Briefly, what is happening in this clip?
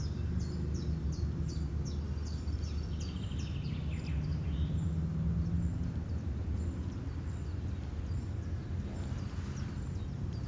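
Outdoor ambience: a steady low rumble with runs of short, high-pitched chirps repeating at intervals, and a few brief sharp sounds.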